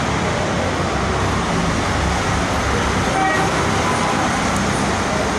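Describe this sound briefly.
Steady traffic noise from nearby road vehicles.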